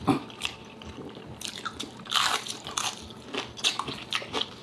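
Close-miked eating: sharp biting and crunching with chewing, the crisp crunches from fried dried fish (danggit), with one louder crunch about two and a half seconds in.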